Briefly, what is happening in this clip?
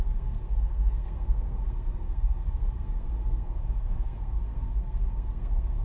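Steady low engine rumble of a big truck idling in the next parking space, heard from inside a parked car.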